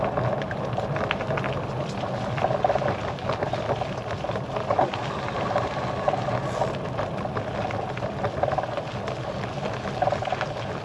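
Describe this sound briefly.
Bicycle ride on a road: a steady rolling noise with frequent small clicks and rattles.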